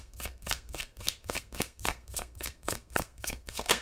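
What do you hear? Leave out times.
Tarot cards being shuffled by hand.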